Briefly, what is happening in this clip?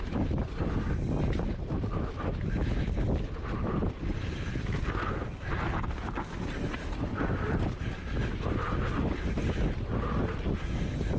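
Enduro mountain bike ridden fast down a trail: wind buffeting the microphone over the steady rumble of tyres on dirt, with constant small knocks and rattles from the bike over rough ground.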